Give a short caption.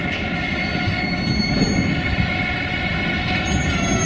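Siemens EuroSprinter class 189 electric locomotive rolling slowly with its freight train: a steady low rumble of wheels on track with a steady whine from the locomotive.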